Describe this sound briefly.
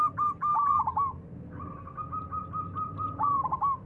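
Zebra dove (perkutut) cooing.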